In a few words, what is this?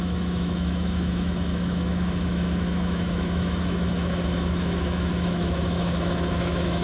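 bulldozer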